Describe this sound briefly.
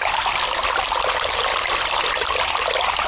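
Shallow rocky stream trickling and splashing over stones: a steady, light-toned rush of water with many tiny splashes and drips through it.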